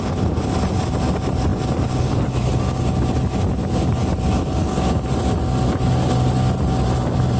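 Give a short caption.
Motorboat engine running steadily at speed while towing, with the rush of the churning wake behind the boat.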